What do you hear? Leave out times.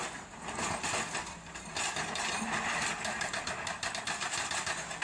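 Kobelco SK140 excavator's hydraulic rock breaker hammering rock in runs of rapid blows broken by brief pauses, over the excavator's diesel engine running.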